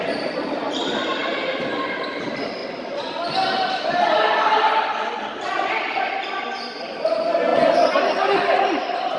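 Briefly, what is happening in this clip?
Indoor basketball game echoing in a large hall: the ball dribbling on the court, sneakers squeaking, and players and spectators shouting throughout.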